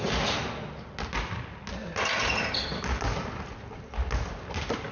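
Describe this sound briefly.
Basketballs bouncing on a wooden sports-hall court, a string of sharp thuds at irregular spacing that echo in the large hall.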